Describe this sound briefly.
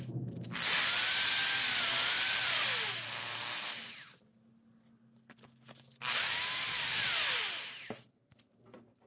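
Corded electric drill spinning a small metal toy-car axle against sandpaper to sand the rust off it. It runs in about six bursts; each time the motor whine rises as the trigger is pulled and falls away on release, with short pauses between.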